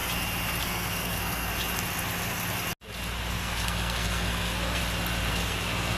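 Steady rain falling outdoors: an even hiss with faint scattered drip ticks. The audio drops out for an instant about three seconds in.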